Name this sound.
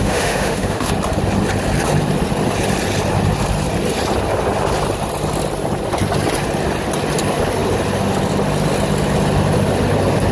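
boat engine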